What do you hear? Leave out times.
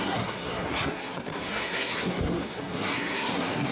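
Waves washing against the jetty's rocks, with wind buffeting the microphone.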